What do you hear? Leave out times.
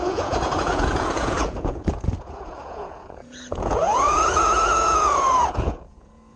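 Radio-controlled buggy heard from a camera mounted on it.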